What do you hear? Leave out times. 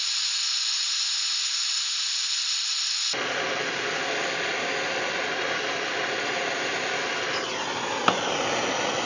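Handheld gas blowtorch flame hissing steadily as it heats a steel knife blade to red heat for hardening.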